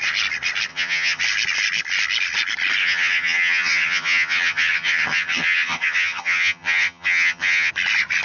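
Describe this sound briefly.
Several domestic ducks quacking and chattering as they feed from a tin can, with many rapid clicks as their bills rattle against the metal.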